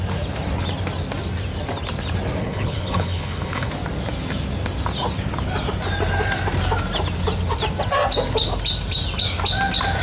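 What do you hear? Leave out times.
Chickens clucking with short calls now and then.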